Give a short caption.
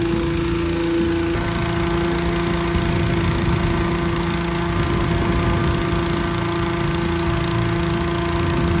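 Petrol-engined hot air balloon inflator fan running steadily, blowing cold air into the laid-out envelope during cold inflation.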